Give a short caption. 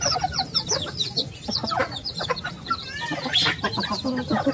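A flock of hens and a rooster clucking continually while they feed, many short overlapping calls, with a few sharp clicks scattered through.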